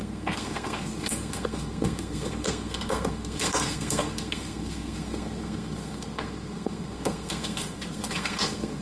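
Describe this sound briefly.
Irregular light clicks and scratches of cats' claws on a corrugated cardboard scratcher, as a Norwegian Forest Cat on top and a black-and-white cat inside it paw and bat at each other.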